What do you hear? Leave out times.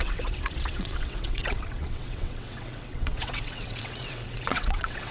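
Canoe being paddled on calm water: wooden paddle strokes through the water with a few light knocks and drips, over a steady low rumble.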